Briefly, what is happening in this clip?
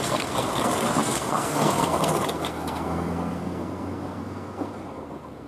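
A car driving over the railway level crossing close by.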